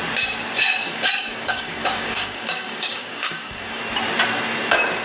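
A spatula scrapes and taps against a frying pan as stir-fried flat rice noodles are tipped out onto a plate, giving a quick run of sharp clinks for about four seconds. A single knock follows near the end as the pan is set back down on the stove.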